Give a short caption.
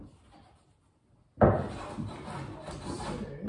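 Hand plane shaving wood along the top edge of a camper wall in long scraping strokes. Each stroke starts with a sharp bite: one long stroke, a pause.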